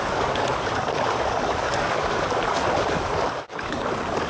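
Steady wind and water noise around a kayak on open water, with small splashes of water against the hull. The sound drops out for a moment about three and a half seconds in.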